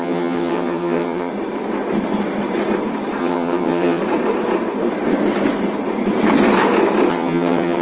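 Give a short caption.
Passenger train running, heard from inside the carriage: a steady rumble of wheels on the rails.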